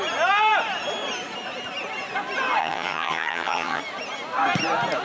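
Footballers' short wordless shouts and calls on the pitch, several in quick bursts, with a single thump about five seconds in.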